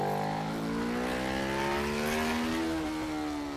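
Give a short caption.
KTM 1190 Adventure's V-twin engine with Arrow headers, ridden hard around a track. The revs climb and fall over and over as it accelerates through the gears and slows for corners, with a brief break in the pitch at each gearshift.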